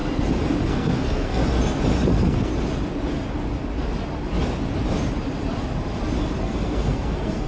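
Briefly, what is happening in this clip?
Hong Kong double-decker tram running along its tracks, heard from on board: a steady low rumble of wheels on rail.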